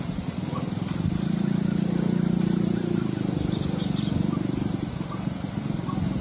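Rural field ambience: a steady high-pitched insect drone over a low hum, with a single soft knock about a second in.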